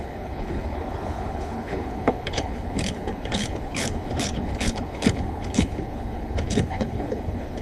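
Socket ratchet wrench clicking in short strokes as it tightens the pivot nut of a windshield wiper arm, starting about one and a half seconds in at roughly two clicks a second, over a steady low hum.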